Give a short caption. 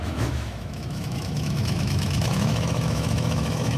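Drag car's Ford 427 V8 through open headers, revving and accelerating hard down the strip, its pitch sweeping upward several times.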